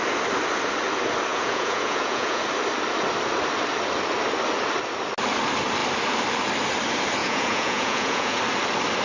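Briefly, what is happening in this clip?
Stream water rushing over rocks and spilling down a small cascade, a steady white-water noise.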